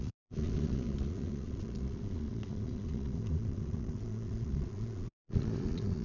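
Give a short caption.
A steady low mechanical hum, like an idling engine, with a few sharp crackles from a small wood fire grilling a slab of meat.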